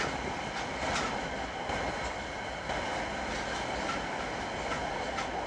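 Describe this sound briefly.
Empty freight wagons rolling past: a steady rumble of wheels on rail, with irregular sharp clicks as wheels cross rail joints and a steady high metallic ringing from the wheels.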